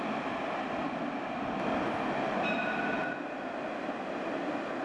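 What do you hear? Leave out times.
Alstom Citadis trams moving through an underground station: one pulling away and another running in from the tunnel. The traction motors whine, gliding up and down in pitch over steady wheel rumble and some wheel squeal, echoing in the tunnel.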